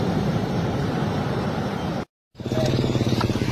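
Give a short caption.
Steady low roar of storm wind and surf.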